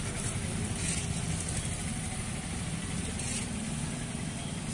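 Steady rumble of street traffic, with motor vehicles running past.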